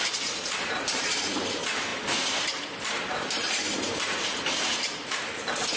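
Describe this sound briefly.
Full automatic wire mesh panel welding machine running, with dense, irregular metallic clanking and clinking as the steel wires are fed and welded.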